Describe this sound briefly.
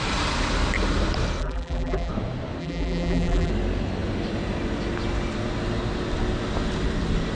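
Wind buffeting the microphone of a helmet-mounted action camera on a moving electric scooter, a steady low rumble with road noise and passing city traffic.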